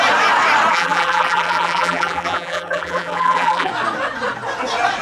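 Audience laughing in a comedy club, loudest at the start and tapering off.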